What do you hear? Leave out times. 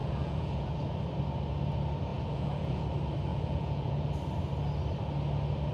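Cabin noise of a diesel railcar running steadily along the line: a constant low engine hum over continuous wheel-and-rail rumble.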